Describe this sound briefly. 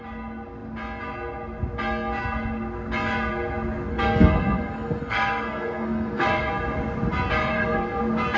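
Church bells ringing.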